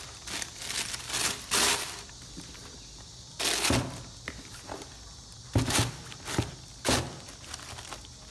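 Packing paper rustling and crinkling as it is pulled back and handled around sneakers in a shoebox. It comes in a string of separate rustles, the sharpest about halfway through and again near the end.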